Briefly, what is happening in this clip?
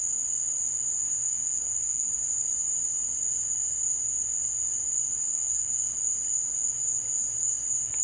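Night insects trilling in one steady, high, unbroken tone, with a fainter regular pulsing above it.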